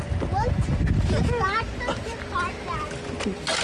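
High-pitched laughter and squealing voices without words, followed near the end by a short, loud burst of noise.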